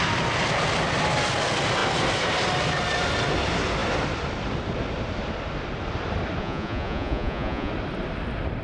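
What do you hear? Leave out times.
Boeing 777-300ER's twin GE90 turbofan engines at takeoff power as the jet rolls down the runway past the listener and climbs away.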